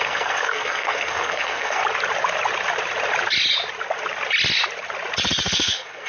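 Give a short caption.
Songbird tutor recording.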